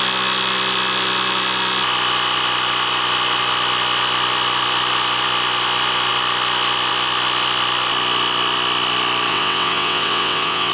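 Parkside PKA 20-Li A1 20 V cordless tyre compressor running steadily under load, a loud even mechanical drone, as it pumps a car tyre up toward a preset 3 bar; it reads about 90 dB on a sound meter.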